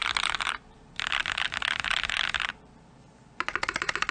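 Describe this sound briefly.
Mechanical keyboard with lubed and filmed Black Cherry Pie linear switches, a brass plate and GMK keycaps, typed in short bursts of rapid keystrokes separated by brief pauses.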